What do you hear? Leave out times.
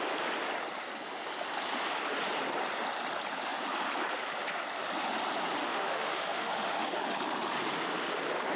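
Small waves breaking and washing up a sandy beach.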